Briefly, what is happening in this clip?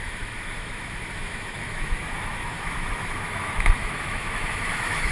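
Steady wind rush on the microphone with road rumble from a moving bicycle.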